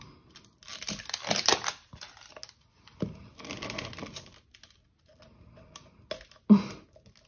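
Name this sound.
plastic packaging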